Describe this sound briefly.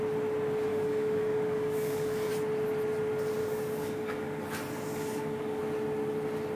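Steady single-tone machine hum.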